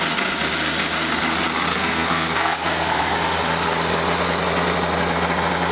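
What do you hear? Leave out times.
Hamilton Beach Bebe baby food maker's electric motor running steadily with its slicing blade spinning.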